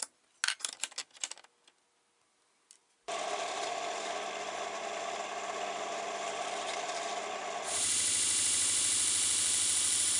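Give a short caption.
A run of workshop tool sounds: two bursts of power drilling through small hardwood pieces, boring the pin holes.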